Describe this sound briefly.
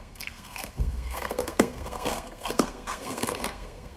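Carbonated ice being bitten and chewed, the porous frozen ice crunching and crackling between the teeth in many irregular bites.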